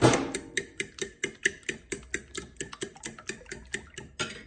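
Metal fork beating eggs in a ceramic bowl, clinking against the side of the bowl in a fast, even rhythm of about six or seven strokes a second. It stops shortly before the end.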